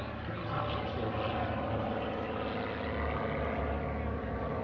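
MXS aerobatic monoplane's piston engine and propeller droning steadily as it climbs vertically.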